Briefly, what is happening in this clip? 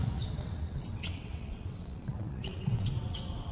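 A basketball bouncing several times on a hardwood gym floor, with short high sneaker squeaks from players running and cutting, all echoing in a large sports hall.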